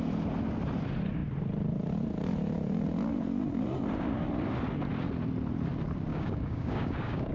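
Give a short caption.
Motocross bike engine racing at full pace, its revs wavering up and down with throttle and gear changes, easing off briefly a couple of times, heard from the rider's helmet.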